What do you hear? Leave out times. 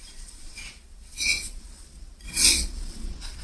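Dry breadcrumbs being pressed and rubbed by hand onto an egg-dipped bread pocket pie in a bowl: scratchy, crunchy rustling.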